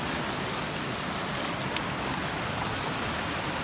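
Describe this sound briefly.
Steady rush of a mountain river flowing strongly.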